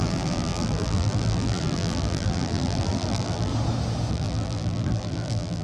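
A steady, low engine drone, like a motor vehicle running, over an even hiss.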